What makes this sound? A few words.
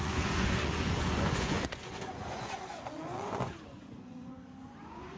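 drift car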